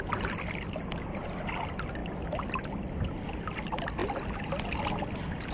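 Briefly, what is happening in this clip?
Seawater gurgling and sloshing.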